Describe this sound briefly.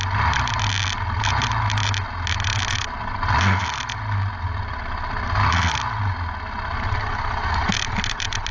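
Yamaha YZ400F four-stroke single-cylinder motocross engine running loud at close range, with several sharp knocks and scrapes as the bike goes down into brush.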